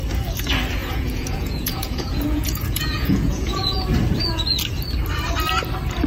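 Birds chirping faintly in the background, a few short chirps about three and a half to four and a half seconds in, over soft clicks and knocks of eating by hand.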